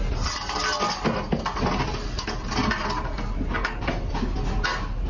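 Hand tools clinking and scraping on steel bar stock: many short metallic knocks over a constant loud background din.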